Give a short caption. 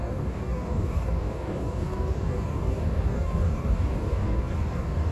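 Las Vegas Monorail train (Bombardier M-VI) running between stations, heard from inside the car: a steady low rumble with a faint constant hum from the drive and a few light bumps along the beam.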